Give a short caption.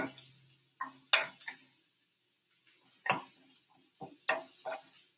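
Wooden spatula knocking and scraping against a skillet while diced sweet potato hash is stirred: about a dozen irregular taps.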